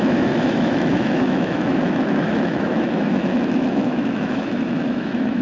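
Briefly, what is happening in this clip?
Boeing 727-200's three Pratt & Whitney JT8D turbofans running at taxi power.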